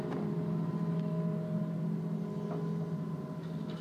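Hitachi 210 excavator's diesel engine running with a steady hum, heard from inside the cab, as the machine swings a loaded bucket toward the truck. A few faint clicks sound over it.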